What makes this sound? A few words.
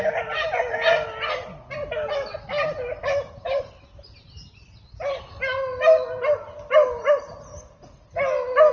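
dog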